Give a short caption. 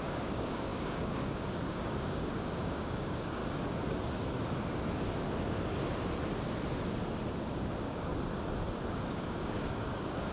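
Ocean surf breaking and foam washing up a sandy beach: a steady, unbroken rush of waves.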